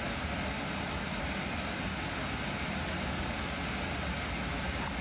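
A steady, loud rushing noise with a low hum underneath.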